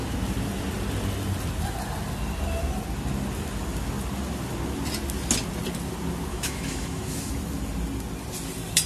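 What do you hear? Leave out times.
Chicken karahi broth boiling hard in a steel wok, a steady bubbling hiss over a low rumble.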